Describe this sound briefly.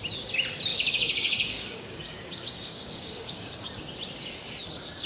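Birds chirping over a steady rushing hiss like rain or running water.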